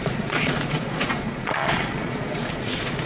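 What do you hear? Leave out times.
A wire pet cage with a plastic floor grid knocking and rattling as an Asian palm civet scrambles down off it: two quick sharp knocks, a few soft scuffles.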